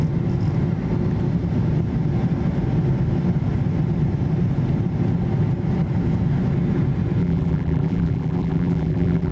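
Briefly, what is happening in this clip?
Steady cabin roar of a Boeing 777-200 climbing after takeoff: jet engine noise and airflow heard from a window seat beside the wing, even and unbroken.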